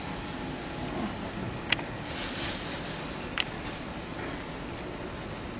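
Two sharp clicks about a second and a half apart over a steady background noise, with a brief hiss between them.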